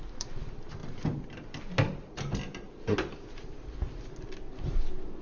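A handful of knocks and clicks over a low rumble, several of them about two-thirds of a second apart, with the loudest knock near the end.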